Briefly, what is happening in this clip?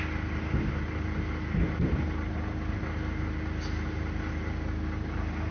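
Heavy lorry's diesel engine running steadily under load while towing a fairground ride trailer through mud.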